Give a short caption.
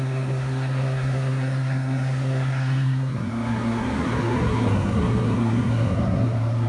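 Cockpit drone of a Beechcraft King Air 200's twin Pratt & Whitney PT6A turboprops in cruise: a steady hum of engine and propeller with a strong low tone.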